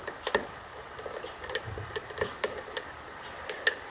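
Small, sharp metallic clicks from a lock pick working the pins of a Buffo pin-tumbler cylinder under very light tension. The pins are ones the picker takes for serrated spool pins. About eight ticks come at irregular intervals, some in quick pairs.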